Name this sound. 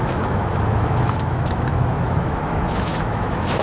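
traffic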